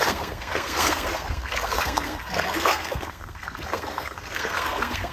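Shallow sea water lapping and sloshing in repeated washes about once a second, over a steady low rumble of wind on the microphone.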